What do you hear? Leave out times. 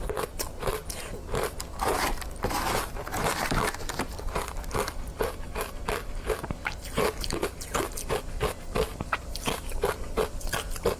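Close-miked biting and chewing of soft, powdery ice dusted with matcha powder: a dense, irregular run of crisp crunches, many small cracks close together, with no pause.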